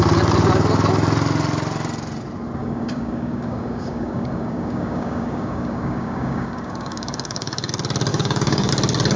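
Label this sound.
engine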